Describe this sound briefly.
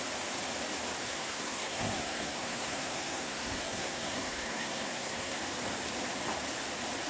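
Steady rushing of running water.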